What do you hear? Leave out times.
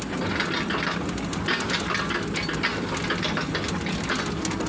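Hydraulic excavator's diesel engine running steadily under digging load, heard from inside the cab, with frequent clanks and rattles as the bucket works wet mud.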